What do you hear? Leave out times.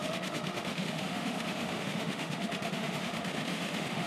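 John Deere 'triple 830' four-wheel-drive tractor's two-cylinder diesel engines working under load, pulling a 45-foot field cultivator.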